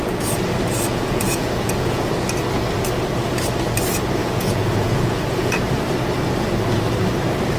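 Knife scraping and tapping inside a stainless steel cup: a run of short, light scrapes and clicks during the first half, a few more later. A steady low hum sits underneath.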